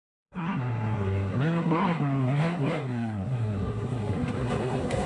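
Off-road Trophy Truck's engine revving hard, its pitch climbing and dropping again and again as the truck is driven through the dirt course; it starts suddenly just under half a second in.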